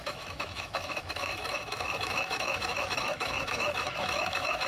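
Wooden pestle grinding chili, garlic, sugar and fish sauce into a wet paste in a large wooden mortar: a steady rasping rub of wood on wood, growing louder toward the end.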